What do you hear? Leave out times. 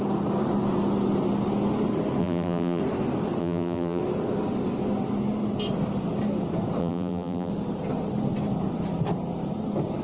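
Caterpillar 320D2 hydraulic excavator's diesel engine running steadily.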